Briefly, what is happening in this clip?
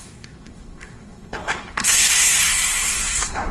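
Bicycle pump inflating a tubular road tyre to riding pressure: a few clicks as the pump head goes onto the valve.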